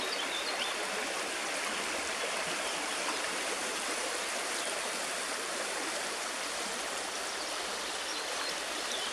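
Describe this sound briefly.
Shallow mountain river running over stones: a steady rushing of water.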